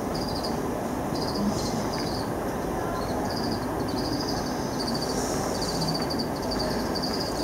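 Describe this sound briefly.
Crickets chirping.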